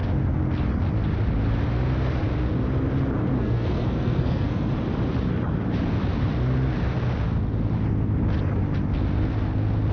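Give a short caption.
Honda CRF230F trail bike's air-cooled single-cylinder four-stroke engine running under way on a dirt road, its revs rising again and again through the gears.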